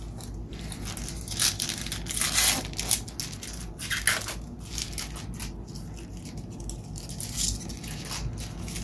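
A 2012 Panini Golden Age trading-card pack being torn open by hand: a run of short crackling tears and crinkles of the wrapper, loudest about one and a half to two and a half seconds in.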